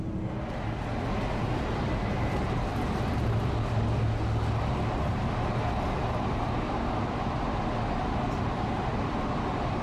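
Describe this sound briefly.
Frecciarossa 1000 high-speed train running at speed, heard from inside: a steady low rumble with a constant hum.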